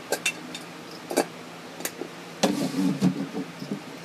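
Handling of a glass terrarium as it is opened: several separate sharp clicks and knocks of the lid and glass, then a longer stretch of low rustling and bumping about two-thirds of the way through.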